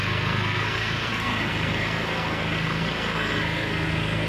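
Auto-rickshaw engine running steadily as it drives, heard from inside the passenger cabin.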